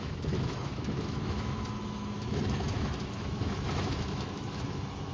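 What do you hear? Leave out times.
Semi-truck's diesel engine running, heard from inside the cab while driving, its note shifting in steps as the speed changes.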